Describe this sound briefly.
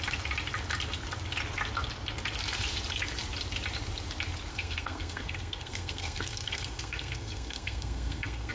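Tofu slices deep-frying in hot oil: a steady crackling sizzle.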